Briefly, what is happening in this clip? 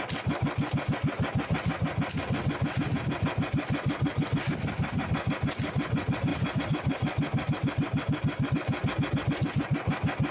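The outrigger fishing boat's engine running steadily, with a loud, even, rapid pulse.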